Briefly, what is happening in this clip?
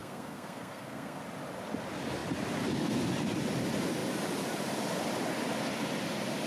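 Heavy shorebreak waves breaking and washing up the sand.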